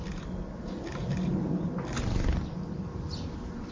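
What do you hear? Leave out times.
Outdoor ambience: a low, uneven rumble with a faint steady hum and scattered short ticks and chirps.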